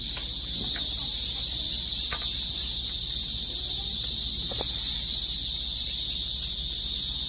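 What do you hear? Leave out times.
A steady chorus of insects chirring at dusk, a continuous high shrill in several layers.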